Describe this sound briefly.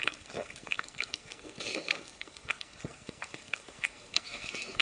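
Shiba Inu eating stewed persimmon and pork from a stainless steel bowl.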